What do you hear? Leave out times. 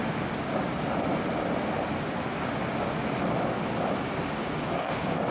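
Oxy-acetylene torch flame (DHC2000, #2 tip at low pressure) hissing steadily while it melts a pure cast iron filler rod into a cast iron intake manifold.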